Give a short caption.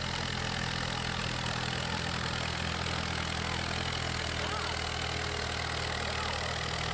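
Oliver 80 antique tractor engine running steadily at low, even revs under load as it pulls a weight-transfer sled.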